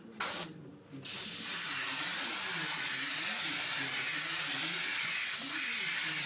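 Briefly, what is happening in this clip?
Airbrush spraying paint.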